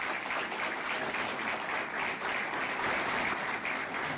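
Audience applauding: many people clapping, steady and dense.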